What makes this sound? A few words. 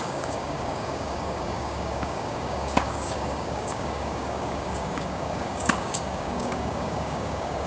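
outdoor ambience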